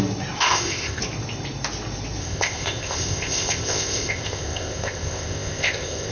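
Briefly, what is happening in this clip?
A metal utensil clanking and scraping against a large steel tantuni pan as the cook turns the meat.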